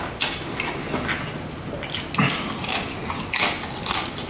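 A man biting and chewing strips of crisp bacon, with several sharp crunches spaced through the chewing.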